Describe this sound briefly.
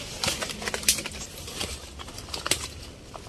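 Leaves and twigs in dense undergrowth rustling and crackling, with irregular sharp clicks and snaps as the foliage is handled.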